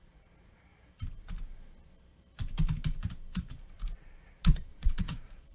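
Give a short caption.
Computer keyboard being typed on in four short bursts of keystrokes, with pauses between them.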